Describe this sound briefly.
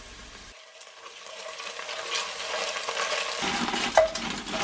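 Diced onions sizzling in oil in an enamelled cast-iron pot, stirred and scraped with a wooden spoon.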